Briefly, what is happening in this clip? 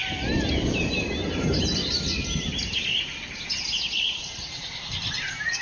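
Forest birdsong.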